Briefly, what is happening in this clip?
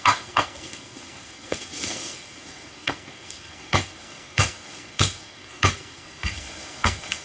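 Chopping with a blade.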